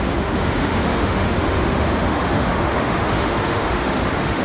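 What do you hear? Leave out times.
Steady rush of sea surf and coastal wind, with the wind buffeting the microphone.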